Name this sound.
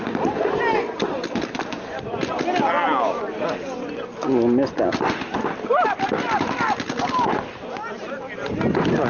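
paintball marker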